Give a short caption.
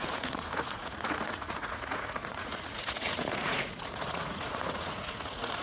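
Sled board with a child on it scraping and crackling over packed, icy snow as it slides away.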